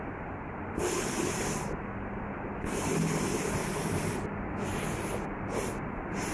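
Disinfectant sprayer hissing in a series of short spray bursts, some under half a second and the longest about a second and a half, with a brief click about two and a half seconds in.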